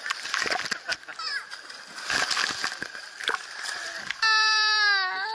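Pool water splashing and sloshing close to a camera sitting at the water's surface, as children slide down a water slide into the pool. Near the end a child lets out one long, loud cry after falling over.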